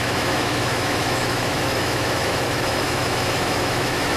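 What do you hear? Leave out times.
Steady, loud drone of machinery running in a ship's engine room, with a constant high whine over it.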